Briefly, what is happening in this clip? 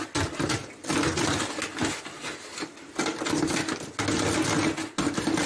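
French fries being tipped and handled into a shake-shake bag.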